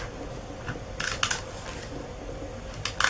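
Snail tape-runner adhesive drawn in short strokes around the edge of a paper lace doily, giving small crackling clicks in three short bursts, with paper rustling under the hands.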